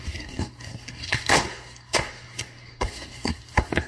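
Stiff card-stock scratch-off lottery tickets being handled and shuffled on a table mat: a run of sharp paper clicks and snaps at uneven intervals, the loudest with a brief rustle about one and a half seconds in.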